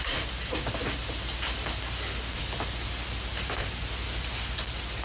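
Footsteps on a hard floor, a light step roughly every second, over the steady hiss and low hum of an old film soundtrack.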